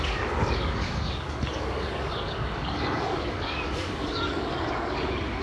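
Outdoor park ambience: many small birds chirping, over a steady low rumble of wind or handling on the phone's microphone.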